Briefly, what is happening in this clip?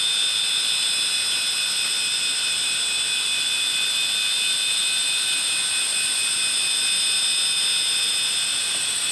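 Opened hard disk drive with its cover off, the platter spinning at speed: a steady high-pitched whine with a few faint clicks.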